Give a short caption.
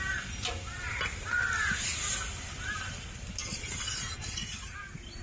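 Crows cawing over and over.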